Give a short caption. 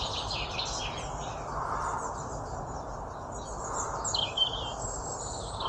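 Birds singing and chirping with quick trills, over a steady low background hiss.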